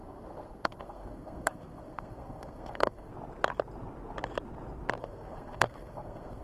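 A car creeping along a snowy, muddy dirt track, heard from inside the cabin: a low, steady rumble of engine and tyres, broken by about ten sharp, irregular clicks and crunches.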